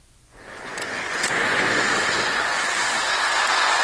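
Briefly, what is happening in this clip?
Small model-aircraft engines of a four-engine radio-controlled B-17 scale model taking off.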